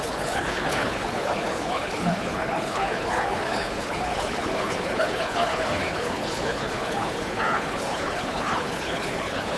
Barcelona, SPAIN
Plaça de Reial
REC: Sony PCM-D100 ORTF
9 August 2018, 14:35